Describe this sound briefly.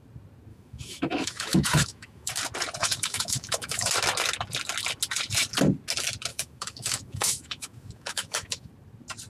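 Foil trading-card pack being handled and torn open by hand.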